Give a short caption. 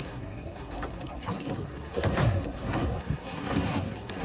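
Water sloshing and lapping against the hull of a small boat at sea, over a steady low engine hum.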